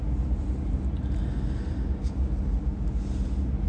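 Steady low rumble with a faint low hum over it: the background noise of a large indoor shopping mall, with no voices close by.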